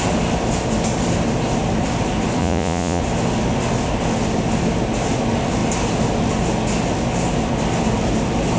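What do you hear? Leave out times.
Commercial tumble dryer running: a steady drum rumble and motor hum, with irregular light knocks and clicks from the tumbling load.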